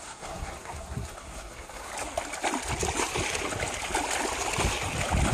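Small waves lapping and gurgling against the rocky shore, with gusts of wind buffeting the microphone, more strongly toward the end.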